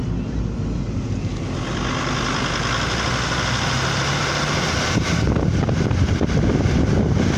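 Vehicle engine and tyre noise heard from a 4x4 driving along a country lane. About a second in, a steady rush of wind over the microphone joins it and stays loud.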